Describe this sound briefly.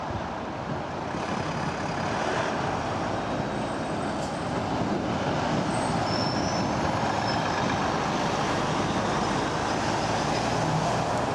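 Road traffic of heavy articulated trucks and cars passing through a junction, engines and tyres making a steady din.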